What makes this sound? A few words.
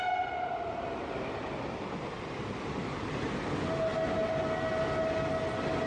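train horn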